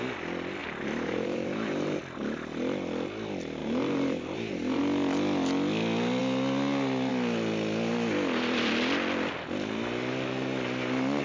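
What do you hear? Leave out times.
Enduro motorcycle engine running under way, its pitch rising and falling with the throttle.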